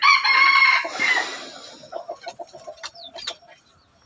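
A chicken gives one loud call lasting about a second, followed by softer clucking. Straw rustles under a hand in the nest.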